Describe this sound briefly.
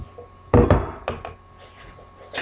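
Kitchen clatter of dishes and metal utensils.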